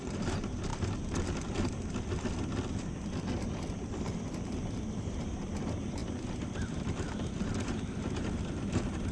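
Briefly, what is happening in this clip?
Electric mobility scooter driving along cracked asphalt.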